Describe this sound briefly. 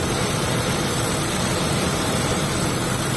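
Steady, even rushing noise of wind and sea aboard a ship in a storm, with a faint low hum beneath and no break in it.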